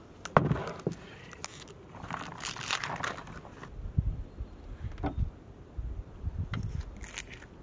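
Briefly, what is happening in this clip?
Dry onion skin being peeled away with a knife: papery crinkling, tearing and blade scraping in short irregular bursts, with a few sharp clicks.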